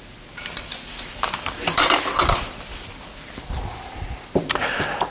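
Scattered light clicks and knocks of small objects being handled on a tabletop, loudest about one and a half seconds in, with a few more near the end.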